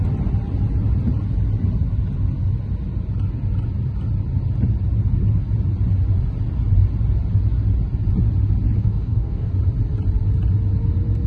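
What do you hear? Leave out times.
A steady hiss of rain and water.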